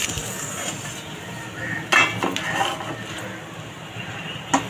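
A steel spoon and pan clinking and scraping against a stainless steel plate as fried fish and masala are served onto it: one sharp clink about two seconds in, a few lighter taps just after, and another clink near the end.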